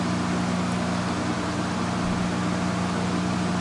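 Steady low machine hum with an even hiss behind it, unchanging throughout, with no other event.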